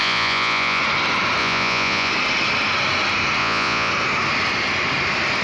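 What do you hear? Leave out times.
Steam venting under pressure from an industrial plant: a loud, steady rushing hiss whose pitch wavers slowly.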